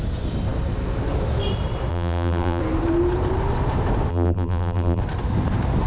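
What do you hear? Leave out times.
Steady wind rush over the microphone and road noise from a Segway GT2 electric scooter at speed.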